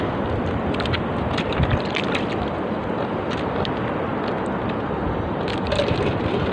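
Water lapping against the hull of a small outrigger boat, a steady wash, with a few light clicks and taps from hands working bait and line.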